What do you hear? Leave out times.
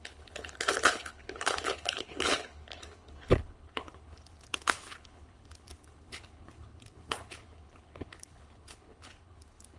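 Clear plastic bags crinkling as slime is squeezed out of them by hand, along with sticky crackling and popping of slime being pressed.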